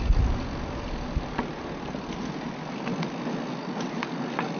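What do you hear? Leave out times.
Mountain bike riding along a dirt trail: a steady rush of tyre and riding noise with a few sharp rattles and clicks from the bike.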